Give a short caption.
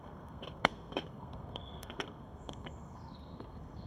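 Sharp cracks and pops of wood, about six spread irregularly.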